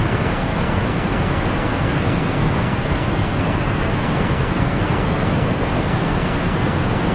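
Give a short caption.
Waterfall rushing in a steady, dense hiss of falling water.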